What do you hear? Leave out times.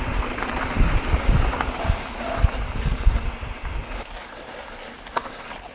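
Wind buffeting the camera's microphone while a mountain bike rolls down a dirt singletrack, with frequent low thumps from the tyres and suspension over bumps.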